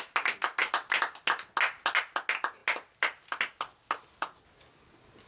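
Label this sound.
applause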